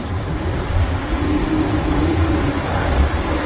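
Motorcycle riding at road speed: a steady engine hum under heavy wind buffeting on the microphone.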